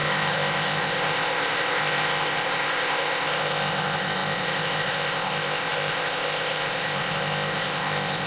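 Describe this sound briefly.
Steady mechanical whir of an 8mm film projector running during the film's transfer: a constant motor hum with a few steady tones and hiss, unchanging throughout.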